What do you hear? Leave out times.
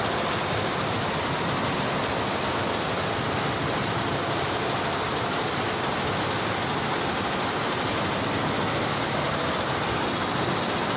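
Multi-head Maya embroidery machines running at high speed, a steady, even mechanical din with no change in level.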